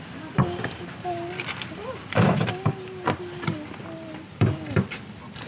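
A basketball striking hard, about five sharp knocks as it bounces on packed dirt and hits the backboard, the loudest about two seconds in.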